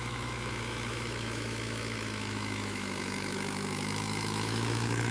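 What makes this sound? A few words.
tractor engine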